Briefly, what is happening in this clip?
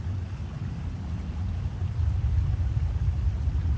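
Water trickling and splashing over rocks into a small garden pond: a steady running-water sound with a strong low rumble. A few short high chirps come just after it starts.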